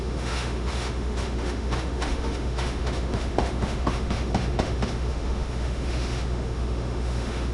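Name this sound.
sanding block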